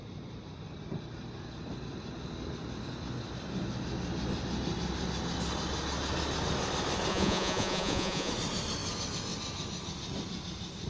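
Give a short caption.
Diesel-electric multiple unit (DEMU) train running past.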